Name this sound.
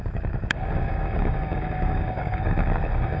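ATV engine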